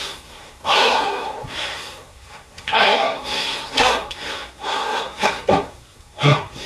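A man breathing hard from burpees, loud breaths in and out about once a second. Near the end there is a thud as he drops toward the floor for the next rep.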